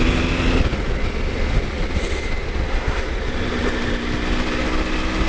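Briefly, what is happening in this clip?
Motorcycle engine pulling under load.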